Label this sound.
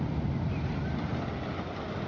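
roller coaster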